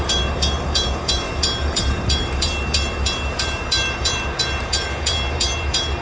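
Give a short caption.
Two CSX EMD GP40-2 diesel locomotives, each with a 16-cylinder two-stroke engine, rumbling past with two boxcars.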